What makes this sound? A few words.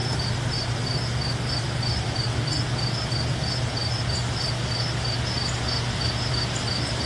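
insect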